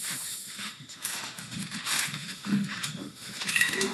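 Classroom bustle: irregular rustling and shuffling with a faint low murmur from the room.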